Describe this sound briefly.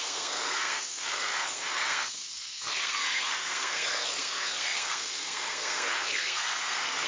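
Vacuum cleaner running, its suction hissing steadily through the hose as the brush nozzle is drawn over a cat's fur on carpet. The pitch of the airflow glides up and down as the nozzle moves.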